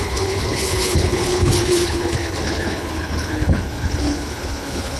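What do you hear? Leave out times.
Seibu 2000 series electric commuter train running, heard from on board. Its motor whine falls steadily in pitch as the train slows, over a low rumble, with a few irregular thumps from the wheels.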